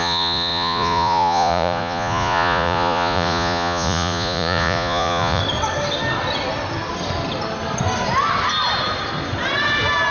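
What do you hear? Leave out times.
Sounds of a basketball game on a hardwood indoor court: the ball bouncing and thudding on the floor, sneakers squeaking in short chirps several times, and players' voices calling out, all carrying the echo of a large hall.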